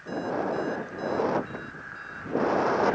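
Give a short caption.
Paragliding variometer beeping in quick short beeps, the sound it makes while the glider is climbing in lift.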